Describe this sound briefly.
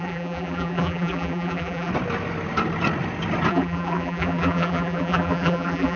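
Diesel engines of a backhoe loader and a farm tractor running steadily, their pitch shifting a little as they work, with scattered short knocks and clanks. The sound changes abruptly a few times.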